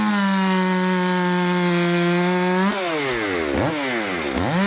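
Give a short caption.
STIHL MS 500i fuel-injected two-stroke chainsaw cutting into a red oak log.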